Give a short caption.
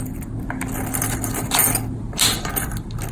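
Irregular clicks and taps of a plastic Jeep key fob shell being pressed and handled in the fingers, a few clicks sharper and louder than the rest, with the metal keys on its ring clinking and jingling.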